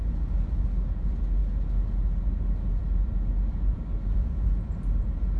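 Continuous low rumble with an uneven wash of noise on board a tanker underway in rough seas: wind, sea and ship's drone together.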